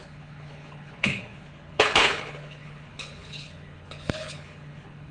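Aluminium frying pan and steel slotted spoon clanking on a gas stove: a few separate metal clanks, the loudest a double clank about one and a half seconds in, over a steady low hum.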